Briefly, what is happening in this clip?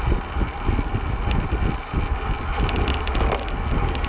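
Wind buffeting the microphone of an on-board camera on a fixed-gear racing bicycle at race speed, a steady heavy rumble, mixed with tyre and chain noise and frequent sharp clicks and rattles.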